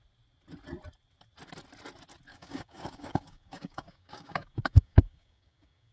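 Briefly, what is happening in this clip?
Rustling, tapping and clattering as gear is handled and a box lid is opened and shut at the back of a minivan.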